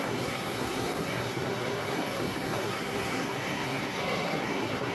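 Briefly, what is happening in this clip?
Jet airliner engines running steadily.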